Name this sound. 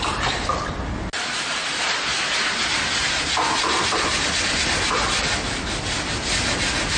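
floor scrubbing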